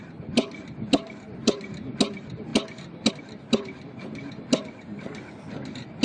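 Single-cylinder gas engine driving an oil pump jack, firing with sharp exhaust pops about twice a second and missing a few beats in the second half.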